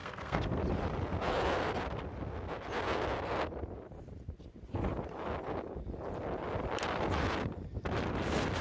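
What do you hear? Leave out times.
Storm-force wind gusts buffeting the microphone in a loud, continuous rush.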